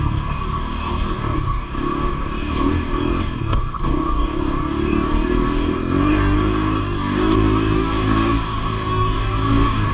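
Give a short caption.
Motorcycle engine running while riding over a rough, stony dirt track.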